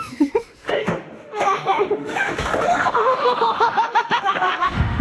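A group of people laughing, many voices overlapping, cut off abruptly near the end by a low rumble.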